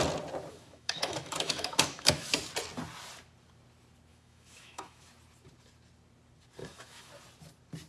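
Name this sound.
sewing machine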